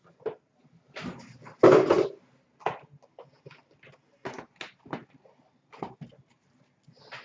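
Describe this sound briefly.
A cardboard case of sealed hockey card boxes being handled and opened: irregular scrapes, rustles and knocks of cardboard.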